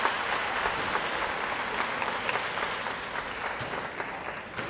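Crowd applauding, with many separate hand claps, slowly dying down over the few seconds.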